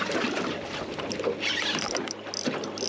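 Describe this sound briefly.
Wind and water noise around a small fishing boat.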